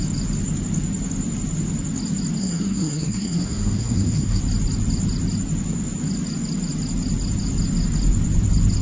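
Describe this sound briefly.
Crickets chirping.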